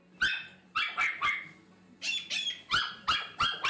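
Small dog barking in sharp, high-pitched yaps: four barks, a short pause, then a faster run of barks.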